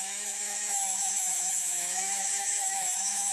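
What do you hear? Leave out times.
Dremel rotary tool running at a steady high-speed whine, its bit turning inside a lampwork bead's hole to clear out bead release.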